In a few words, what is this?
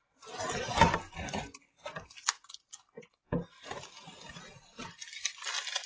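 masking tape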